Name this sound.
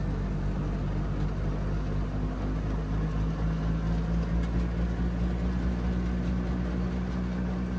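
tractor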